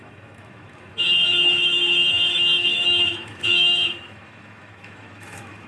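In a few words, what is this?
horn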